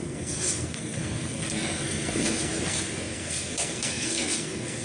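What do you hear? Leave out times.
Metal serving tongs clinking and scraping against stainless-steel buffet trays, several sharp clinks over a steady background noise.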